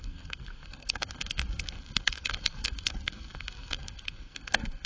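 Water droplets striking the camera housing in quick irregular ticks aboard a running open skiff, over a steady low rumble of the boat's run.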